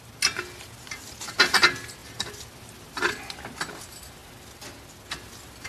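Light metallic clicks and taps from a 15 mm hub bolt being started by hand while the new front hub bearing assembly is rocked on the steering knuckle. A few scattered clicks, the loudest cluster about two seconds in.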